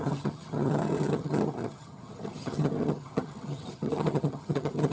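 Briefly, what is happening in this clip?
Bedding rustling and shuffling in uneven bursts as a person sits up and moves in bed.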